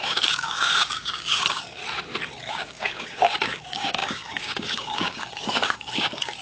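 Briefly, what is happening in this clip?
Close-miked crunching of powdery refrozen ice cubes being bitten and chewed, a dense, near-continuous run of sharp crackling crunches.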